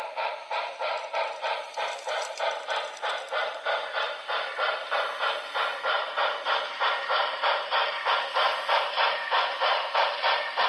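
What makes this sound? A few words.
model locomotive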